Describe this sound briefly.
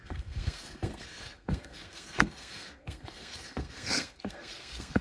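Hiking boots climbing wooden trail stairs: irregular knocks and thuds of footfalls on the timber treads.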